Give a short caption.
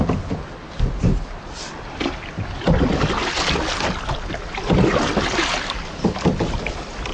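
Fishing kayak on the sea: water splashing and sloshing against the hull, with a handful of irregular knocks.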